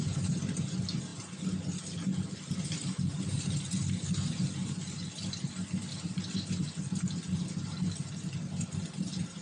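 A steady low motor-like hum with faint light clicks scattered over it.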